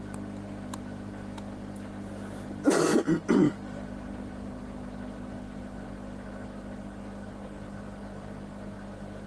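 Samsung WW90K5410UW front-loading washing machine running at the start of a Daily Wash 40 cycle: a steady hum with a few faint clicks as the drum turns. About three seconds in, a person coughs loudly, twice in quick succession.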